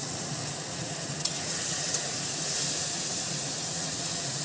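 Ground spices and fried onion sizzling in hot oil in an aluminium kadai just after a little water has been added, with a metal spatula stirring and scraping the pan. The steady hiss is broken by a couple of light clicks about a second in.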